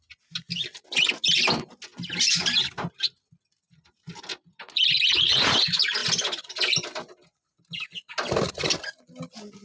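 Budgerigars chirping in short bursts, with a longer, louder flurry of chirping and wing flutter about five seconds in.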